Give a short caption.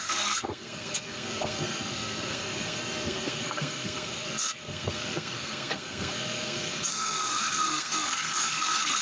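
Table saw ripping a red eucalyptus beam.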